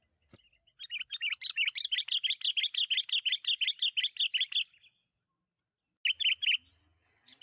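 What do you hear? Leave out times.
Sooty-headed bulbul calling loudly.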